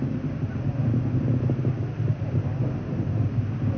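Steady low hum and hiss of a broadcast audio channel with no voice on it.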